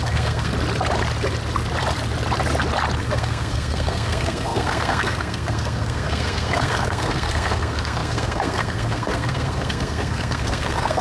Schiemond, Rotterdam, Nederland - Lloydkade.
The sound of small waves against the dock.
Binaural recording.